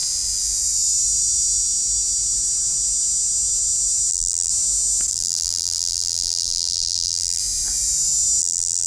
Koh Samui, Mae Nam beach, Grasshopers.
Plage de Mae Nam à Koh Samui, les criquets.
Surat Thani, Thailand, 28 April 2009, ~13:00